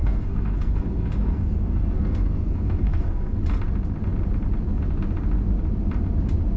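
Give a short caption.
Cabin noise of an Airbus A320-family airliner taxiing after landing: a steady low rumble of the idling engines and the wheels rolling on the taxiway, with faint light knocks now and then.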